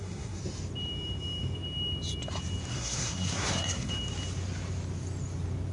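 Low steady machine hum heard from inside a car's cabin in an automatic car wash, with a thin, steady high beep-like tone that starts about a second in and stops about three and a half seconds later.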